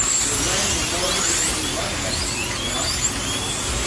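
Slot cars' small electric motors whining around a multi-lane track, several high-pitched whines rising and falling over and over as the cars speed up and slow down through the turns.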